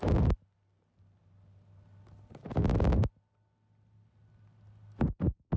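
Loud rubbing and scraping handling noise right on the phone's microphone, as the water-spotted lens is wiped by hand. It comes in three bouts: a short one just after the start, a longer one around two and a half seconds in, and a quick run of four short rubs near the end.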